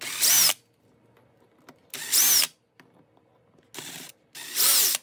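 Cordless drill/driver running in four short bursts, each with a whine that rises and falls in pitch, backing out the screws that hold the EZ-Start starter to the back of a nitro RC engine.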